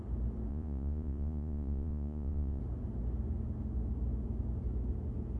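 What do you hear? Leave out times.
A steady low rumble with a faint hum in it, even throughout with no distinct events.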